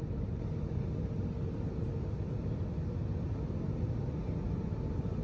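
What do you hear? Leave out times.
Airbus A320-200 airliner heard from inside the cabin: a steady rush of engine and airflow noise, with a steady mid-pitched hum running through it.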